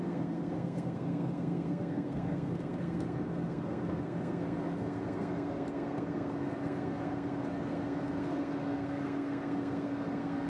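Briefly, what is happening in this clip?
Airbus A330-200 jet engine and airflow noise heard inside the cabin: a loud, steady roar during the climb.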